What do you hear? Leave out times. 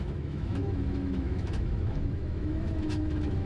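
Tigercat 610E skidder's diesel engine running steadily, its pitch shifting slightly up and down, with scattered sharp clicks and knocks.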